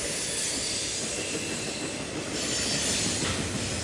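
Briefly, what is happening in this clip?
A CN freight train's double-stack container cars and autorack cars rolling past close by: a steady rumble of steel wheels on rail, with high-pitched wheel squeals coming and going.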